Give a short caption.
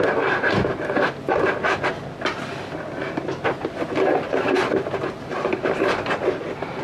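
Leather and hand tools being worked on a workbench: irregular clusters of small taps, clicks and scrapes, over a faint steady hum.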